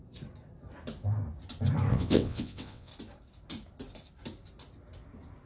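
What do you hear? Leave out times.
Two dogs play-fighting on a hard floor: bouts of low growls and whimpers, with scuffling and claws clicking and scrabbling on the floor between them.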